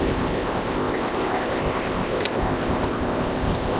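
Sea water washing and swirling against rocks at the shoreline, a steady wash, with one brief high click just past the middle.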